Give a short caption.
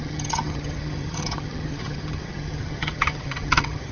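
Irregular, scattered clicks and taps of a computer keyboard and mouse as parts are selected and deleted, over a faint steady low hum.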